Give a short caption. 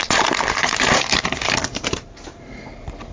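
Foil wrapper of a Topps Chrome trading-card pack being torn open and crinkled by hand.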